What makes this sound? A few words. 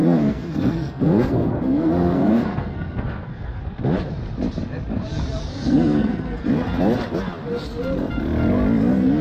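motorcycle engine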